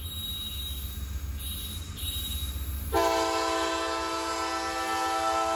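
Diesel locomotive air horn sounding, a steady chord of several tones that starts abruptly about three seconds in and holds to the end, over a low rumble.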